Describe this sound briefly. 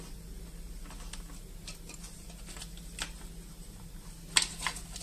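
Hard plastic parts of an Opel Zafira clock/temperature display unit clicking and rattling as they are handled and fitted together: the black housing pressed around the circuit board. The clicks are scattered.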